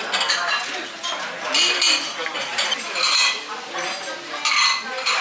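Ceramic dishes and cutlery clinking and clattering in a restaurant dining room, in about four short bursts a second or so apart.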